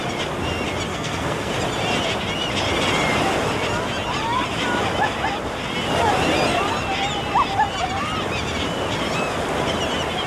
C., Boulevard Turístico Bording, Progreso, Yuc., Mexique - Progresso - Plage
Progresso - Mexique
Ambiance plage
Yucatán, México